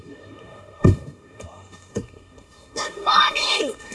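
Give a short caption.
An axe striking weathered wooden boards.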